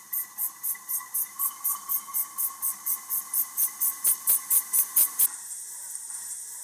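Steam locomotive chuffing in an even beat of about four exhaust puffs a second, growing louder, then cutting off about five and a half seconds in and leaving a steady hiss.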